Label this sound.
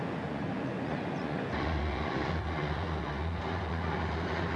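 diesel locomotive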